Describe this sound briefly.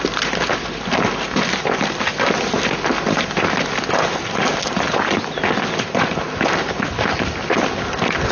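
Footsteps of people walking down a forest trail.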